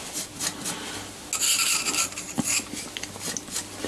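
Carbide inserts of an 80 mm face mill, turning in a lathe with only two of its six inserts fitted, scraping across a metal block: an irregular scratchy rasping as chips spray off, loudest about one and a half seconds in, over a faint steady low hum.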